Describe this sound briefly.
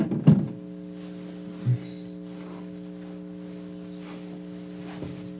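A steady electrical hum made of several fixed tones, broken by a few dull thumps.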